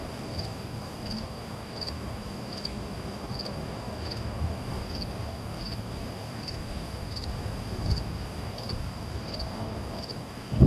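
A cricket chirping steadily, short high chirps of a few quick pulses each, about three every two seconds, over a steady low background hiss. Right at the end a loud low rumble cuts in.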